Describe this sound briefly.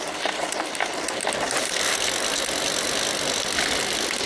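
Road and wind noise of a bicycle riding along, picked up by a bike-mounted rear camera, with frequent sharp rattling clicks from the bike and mount.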